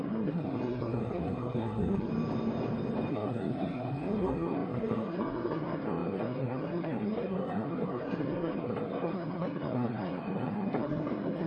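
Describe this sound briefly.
Steady engine-room din of a running Rice and Sargent cross-compound Corliss steam engine: a continuous loud mechanical rumble with a steady hum.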